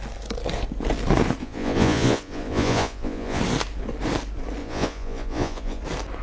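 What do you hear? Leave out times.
A person biting into and chewing squeaky ice blocks dusted with matcha powder, in a continuous run of crisp crunches and cracks as the ice breaks between the teeth.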